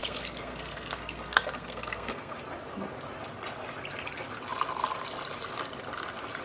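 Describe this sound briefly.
Boiled vegetable dye water poured from a metal pot through a mesh strainer into a glass jug, a steady trickling pour. It comes in separate pours.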